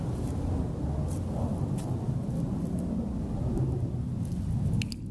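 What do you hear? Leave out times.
Wind buffeting the camera's microphone: a loud, continuous low rumble, with a few faint clicks on top.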